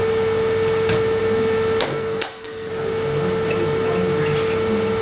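Steady electrical hum with one strong tone in the recording, broken by two sharp clicks a little over one and a half seconds in. Right after the second click the sound briefly drops away, then fades back in.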